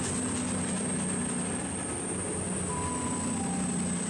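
CrossCountry Voyager diesel-electric multiple unit moving past along the platform, its underfloor diesel engines running with a loud, steady hum.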